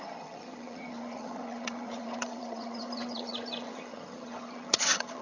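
Small propeller plane passing overhead, its engine giving a steady drone. A bird gives a quick falling series of chirps about three seconds in, and a short loud knock sounds near the end.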